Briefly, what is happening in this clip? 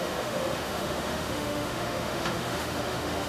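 JCB 3DX backhoe loader's diesel engine running steadily while the machine works soil.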